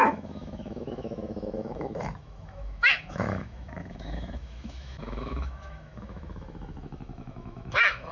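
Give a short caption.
A tuxedo cat growling low, broken by four sudden, sharp, loud cries.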